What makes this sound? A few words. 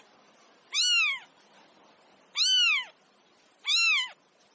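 cat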